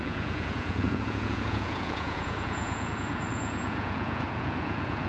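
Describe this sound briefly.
Triumph Scrambler 1200 XC's 1200 cc parallel-twin engine running while the bike is ridden, heard from the rider's seat over wind and road noise. Its pitch rises and falls with the throttle and gear changes.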